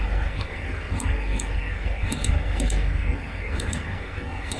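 Computer mouse clicking: a handful of faint, sharp clicks, several in quick pairs, over a low steady hum.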